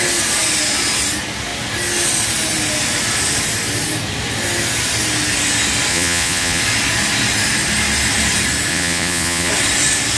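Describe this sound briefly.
Sandpaper rubbed by hand over a Yamaha R15 fuel tank, in repeated scratchy back-and-forth strokes, smoothing patches of body filler before painting.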